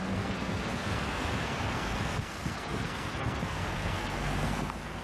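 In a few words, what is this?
tram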